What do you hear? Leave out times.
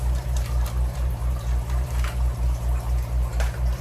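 Aquarium equipment running: a steady low hum with a fast, even pulse.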